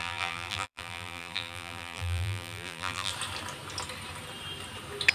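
Potato kofta balls deep-frying in a kadhai of hot oil: a faint, steady sizzle with a few light ticks and crackles scattered through it.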